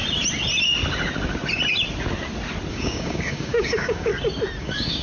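Rainbow lorikeets calling: a scatter of short, sharp screeches and chirps from several birds, with a quick run of about six short notes about three and a half seconds in.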